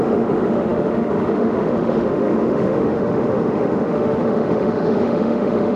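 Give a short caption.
Diesel train engine idling steadily: a constant even hum with no rhythm.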